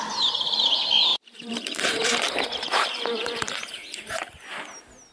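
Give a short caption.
Mosquitoes whining as they swarm close around the microphone, with small rustles and clicks of clothing and grass.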